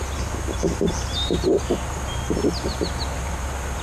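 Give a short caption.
Birds chirping in short series of quick falling notes.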